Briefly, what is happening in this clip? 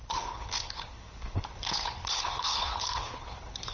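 Irregular metallic clicks and clinks as a circular saw is fitted with a carbide-toothed metal-cutting blade: the blade and saw body handled and the arbor bolt worked with a blade wrench. Several of the clinks ring briefly.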